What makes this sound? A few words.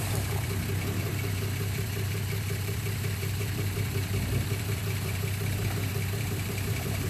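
SUV engine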